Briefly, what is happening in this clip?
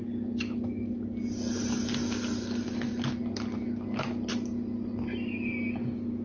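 Crab legs being cracked and picked apart by hand: a few sharp shell snaps, with rustling of a plastic bag and chewing between them, over a steady low hum.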